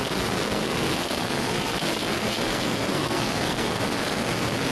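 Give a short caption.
Steady hiss of room tone with a few faint, irregularly spaced clicks.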